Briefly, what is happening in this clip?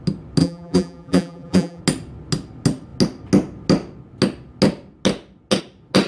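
Hammer tapping a steel pin punch to drive a taper pin through the shaft of a Linotype knife block.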